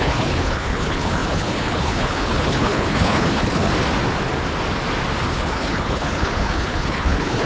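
Sea waves breaking and washing over shoreline rocks: a steady rush of surf.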